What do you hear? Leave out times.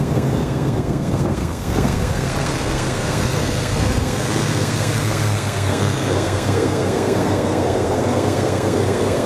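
Quadcopter drone's electric motors and propellers humming steadily, picked up by the camera on the drone, with wind noise rushing over the microphone.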